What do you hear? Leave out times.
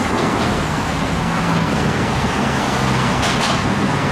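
Road traffic.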